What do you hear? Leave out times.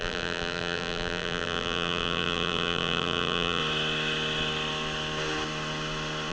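Outboard motor of an inflatable boat running at a steady cruising speed, an even drone with a low hum, over the rush of water from the wake.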